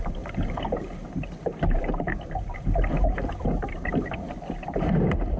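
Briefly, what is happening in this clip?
A plastic kayak being paddled.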